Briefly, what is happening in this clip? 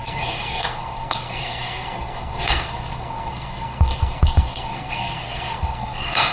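T-shaped vegetable peeler scraping the skin off a pre-cooked butternut squash in soft rasping strokes. A few sharp clicks and taps come in between.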